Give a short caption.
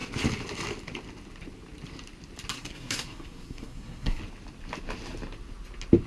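Footsteps and handling among heaps of paper and household junk: irregular rustling and crinkling with scattered sharp knocks, coming in clusters with quieter stretches between.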